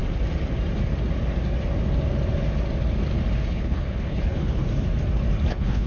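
Car driving, heard inside the cabin: a steady low rumble of road and engine noise.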